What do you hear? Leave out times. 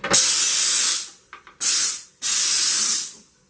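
Sauber Brilliance steam cleaner letting out steam in three loud hissing bursts.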